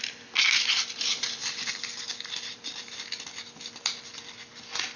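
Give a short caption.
Printer paper rustling and sliding under the fingers as small strips are rolled into tight spirals by hand.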